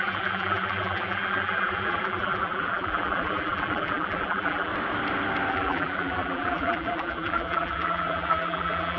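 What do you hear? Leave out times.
Vintage farm tractor's engine running steadily while the tractor is driven along a road, its pitch dipping and rising a little a few times as the engine speed changes.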